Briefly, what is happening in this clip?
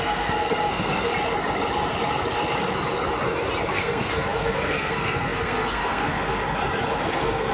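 Two CFR Class 41 (EA1) electric locomotives pulling a passenger train away at walking pace. A steady electric hum with several held tones grows slightly louder as they pass.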